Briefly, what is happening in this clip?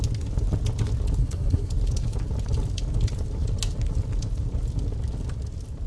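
Recorded fireplace ambience: a wood fire crackling, with scattered sharp pops over a low rumble and no harp playing.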